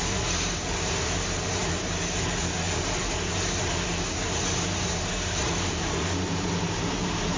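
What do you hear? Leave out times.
A 565-cubic-inch fuel-injected cross-ram big-block V8 running steadily on an engine dyno. The deep, even exhaust note holds at a near-constant speed with no revving.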